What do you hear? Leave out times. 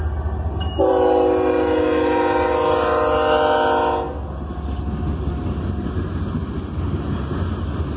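Diesel locomotive rumbling as it approaches, sounding its multi-note air horn.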